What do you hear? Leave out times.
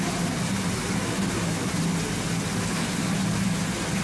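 Steady hiss and low hum of an aquarium hall with faint visitors' voices.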